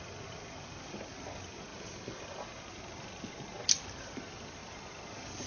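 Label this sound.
room tone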